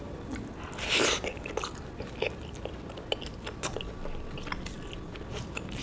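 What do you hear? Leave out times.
Close-miked eating sounds: a person biting and chewing crunchy food in irregular crunches and sharp mouth clicks.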